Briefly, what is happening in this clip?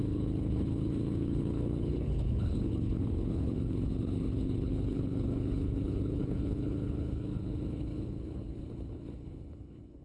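Harley-Davidson motorcycle's V-twin engine accelerating up through the gears.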